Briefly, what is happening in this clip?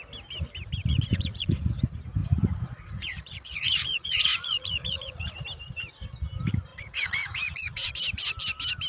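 Black drongo nestlings begging.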